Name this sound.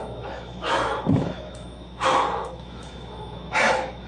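breathing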